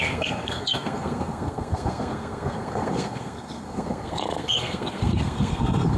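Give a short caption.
A hooked Atlantic croaker croaking out of the water.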